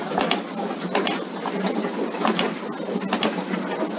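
Computer mouse button clicking, roughly once a second, several of the clicks heard as quick pairs, over faint background hiss.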